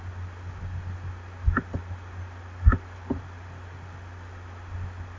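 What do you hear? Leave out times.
Computer mouse clicks, about eight scattered irregularly.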